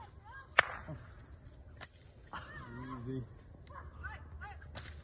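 Bullwhip cracking: several sharp cracks, the loudest a little over half a second in and others about midway and near the end. Fainter animal or voice calls sound between the cracks.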